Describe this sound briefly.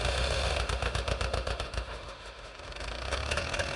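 Two tractor engines working hard against each other under load: a Farmall M's 4BT Cummins four-cylinder turbo diesel and a John Deere G's two-cylinder engine, the exhaust pulsing rapidly.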